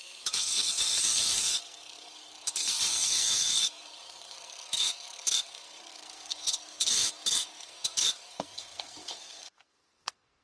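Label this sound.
power saw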